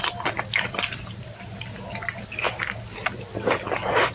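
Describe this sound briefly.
Close-miked chewing of a mouthful of chicken roll.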